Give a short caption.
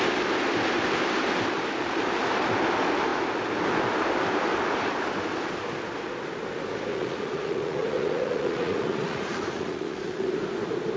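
Storm wind and surf: a steady rushing noise of gusting wind and breaking waves.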